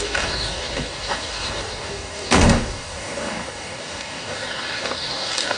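A single heavy thunk from a Land Rover Defender's door about two and a half seconds in, over a quiet outdoor background.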